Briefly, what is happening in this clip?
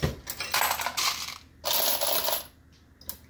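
Brass rifle cases and bullets clinking against the metal parts of a Dillon RL550B progressive reloading press as .223 rounds are loaded, with clicks and clanks from the press. The sound comes in three runs of rapid clinking, with a few sharper ringing hits, separated by short pauses.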